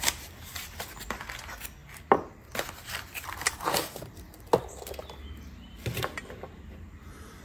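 Small cardboard box being handled and opened, with rustling and a scattering of light clicks and knocks as small parts, a solder spool and a tin, are picked up and set down on a wooden workbench.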